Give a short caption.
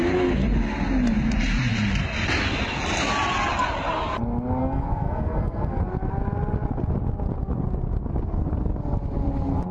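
Sports car engines.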